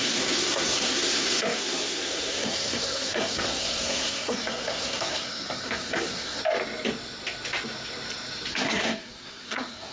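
Wooden spoon stirring thick, simmering mince sauce in non-stick pans, with wet scraping and sharp knocks of the spoon against the pan over a low sizzle. A loud steady hiss in the first second and a half drops away suddenly.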